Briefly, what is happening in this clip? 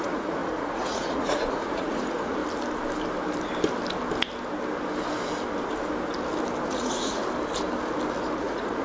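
Wet food and mouth sounds of eating rice with chicken curry, with scattered small clicks, over a steady background hiss.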